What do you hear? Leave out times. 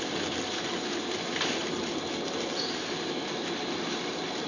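Metro train heard from inside the car, running through the tunnel and slowing into the station.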